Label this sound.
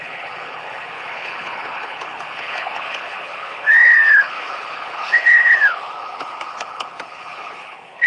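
whistling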